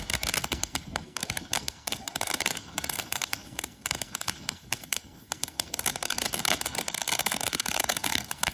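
Fireworks crackling: a dense, rapid run of small sharp pops over a hiss, with brief lulls about three and a half and five seconds in.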